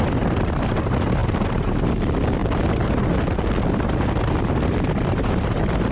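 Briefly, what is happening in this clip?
Steady wind rush buffeting the microphone on a Can-Am Ryker Rally three-wheeler at highway speed, with the bike's engine and road noise running underneath.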